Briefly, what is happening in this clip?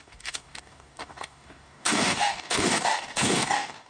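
Shotgun fired in quick succession.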